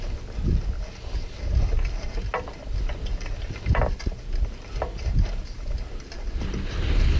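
Skis swishing and scraping through soft, sloughing snow in short turns down a steep slope, a swish about once a second with a couple of sharper scrapes, over a steady low rumble of wind on the microphone.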